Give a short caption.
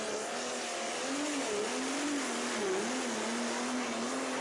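Pro Stock pulling tractor's turbocharged diesel engine running at full power while hauling the weight sled, its pitch wavering up and down.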